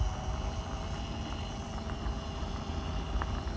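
DTM electric scooter riding over block paving: a steady low rumble and vibration from the wheels on the pavers.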